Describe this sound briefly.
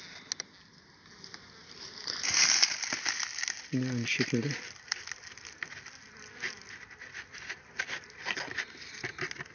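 Honeybees buzzing around a hive entrance, a couple passing close with a falling buzz, mixed with rustling and crinkling as the entrance is stuffed and plugged by hand.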